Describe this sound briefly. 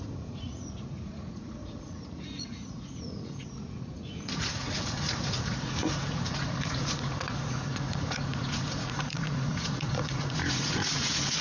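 Wild hogs grunting and moving through brush, with many sharp snaps and crackles.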